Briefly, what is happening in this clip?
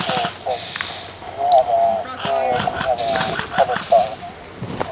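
Distant voices calling, too far off to make out, over a quick run of clicks and rustling that starts suddenly.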